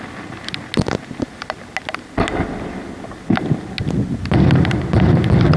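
Aerial fireworks shells bursting, with scattered sharp cracks and bangs. From about halfway through they thicken into a louder, denser rumble of rapid reports.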